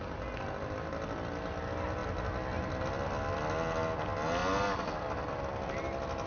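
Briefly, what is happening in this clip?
A small engine running steadily.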